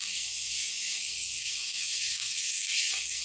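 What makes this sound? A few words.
RC car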